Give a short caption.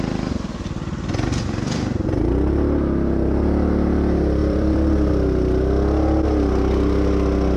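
Homemade fat-tire motorcycle engine running under load as the bike pulls through soft mud, held at fairly steady revs with small rises and falls.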